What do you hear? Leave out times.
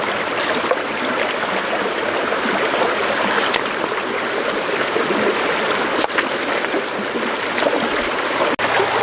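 Shallow rocky stream rushing over stones, a steady hiss of running water, with a scattering of short sharp knocks as hands shift stones in the water around a bamboo fish trap.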